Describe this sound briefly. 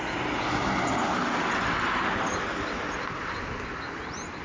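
Distant jet noise of an approaching Boeing 737-400 freighter's CFM56 turbofans on final approach.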